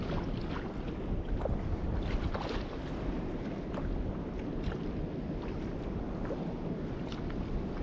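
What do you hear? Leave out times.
Choppy sea water sloshing around a sea kayak, with wind buffeting the microphone and occasional paddle splashes.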